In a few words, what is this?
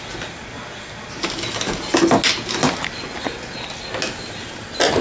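handling noise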